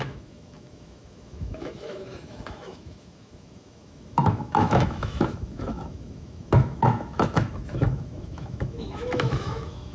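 Plastic parts of a Ninja food-processor bowl being handled and fitted together: clicks and knocks as the lid and the feed-chute pusher are set in place. The knocks are loudest in two clusters, about four and six seconds in.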